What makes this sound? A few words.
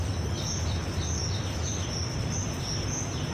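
chirping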